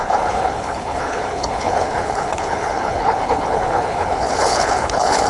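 Steady rustling of footsteps through dry grass, with a couple of light clicks.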